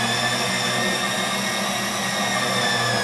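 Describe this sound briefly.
Cordless drill with a long bit extension running at a steady speed while driving the structural screw of a floating-shelf bracket.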